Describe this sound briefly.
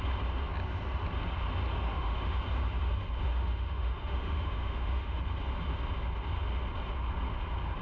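Motorcycle riding at speed, its engine and road noise under heavy wind rush on the microphone.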